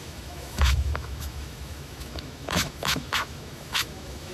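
Handling noise on a phone's microphone: a soft thump about half a second in, then a handful of small, sharp clicks and taps spread over the next few seconds.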